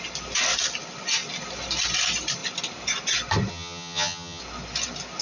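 Scattered light clicks and knocks of cookware and utensils being handled at the stove while chicken is checked, a few irregular taps several seconds apart.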